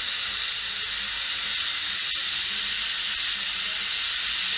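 Electric nail drill running steadily: a thin high whine over a hiss. It cuts off suddenly near the end.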